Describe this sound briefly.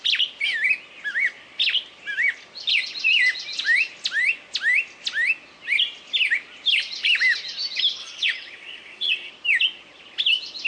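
A chorus of songbirds: many quick chirps and whistled notes overlapping.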